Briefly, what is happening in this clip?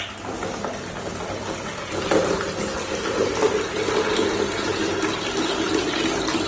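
Water from a wall tap pouring into a plastic basin.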